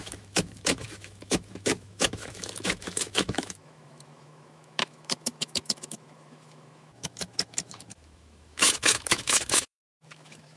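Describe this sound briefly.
Hands squishing, pressing and poking slime, giving rapid sticky pops and crackles as trapped air pockets burst. The pops come in dense runs broken by quieter stretches.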